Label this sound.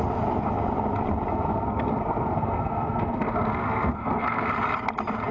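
tank gun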